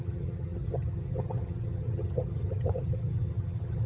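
Dry ice bubbling in vodka in the lower bulb of a glass siphon: a continuous gurgle with small irregular pops, as the gas from the sublimating ice pushes the vodka up into the upper chamber for a quick cold infusion. A steady low hum runs underneath.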